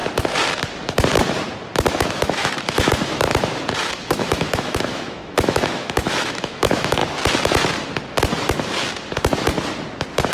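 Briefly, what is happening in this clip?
Fireworks display.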